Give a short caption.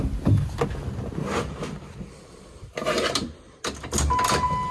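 Rustling and clicks from someone settling into a car's driver's seat and working the switches and controls by the steering column.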